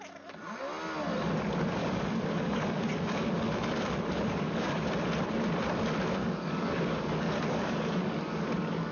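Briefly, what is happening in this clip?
Toyota Land Cruiser driving over a rough gravel track, heard from inside the vehicle: a steady drone of engine and tyres with constant crunching and rattling knocks from stones.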